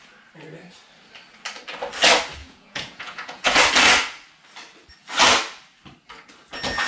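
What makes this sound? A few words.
cordless drill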